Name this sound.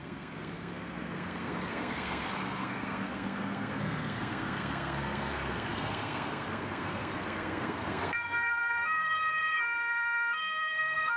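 ambulance siren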